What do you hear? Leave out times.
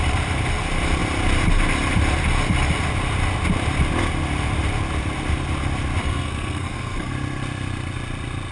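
Dirt bike engine running while riding along, the revs climbing several times as it accelerates.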